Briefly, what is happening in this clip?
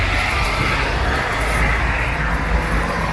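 City street ambience.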